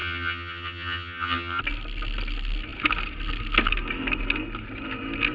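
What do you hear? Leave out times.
A few knocks and clicks of handling.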